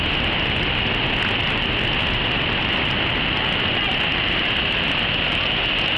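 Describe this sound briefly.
Mountain waterfall's whitewater rushing over rocks close below, a loud, steady, unbroken noise.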